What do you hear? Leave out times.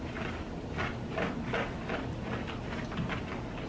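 Plastic forks and spoons tapping and scraping against plastic cups and a bowl while a thick mixture is stirred: irregular clicks throughout.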